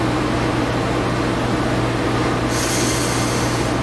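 Steady low electrical hum over a faint hiss of room noise, with a short, sharp sniff of breath through the nose near the end.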